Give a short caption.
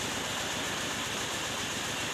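Engine-driven mobile rice mill running steadily while grain is fed into its hopper: a continuous, even drone of engine and milling machinery.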